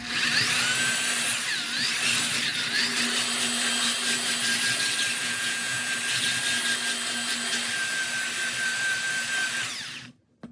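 Handheld electric belt sander running on a wooden board with a coarse 36-grit belt, a steady whine over a scraping rasp as it levels a glued joint; it stops about ten seconds in. A short knock comes just before it starts.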